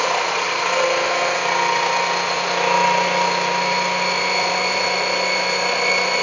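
Electric food processor with a centrifugal juicer attachment, its motor running at a steady whine while juicing pieces of amla (Indian gooseberry).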